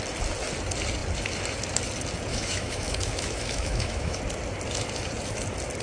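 Burning dry grass and brush crackling, with many small scattered snaps and pops.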